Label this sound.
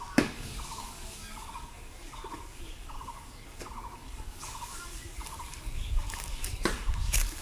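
animal call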